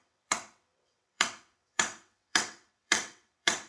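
The butt end of a curly teak hammer handle, with the Japanese hammer head on top, knocked down onto a wooden workbench seven times, making sharp wooden knocks about half a second apart. Each knock drives the head further onto the handle to seat it.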